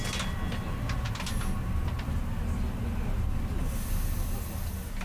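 Sapporo streetcar running, a steady low rumble of motors and wheels on rails heard from inside the cab. A short ringing tone with clicks comes right at the start, a few more clicks follow about one and a half seconds in, and a burst of hiss comes about three and a half seconds in.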